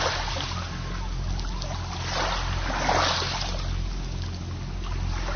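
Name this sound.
lake waves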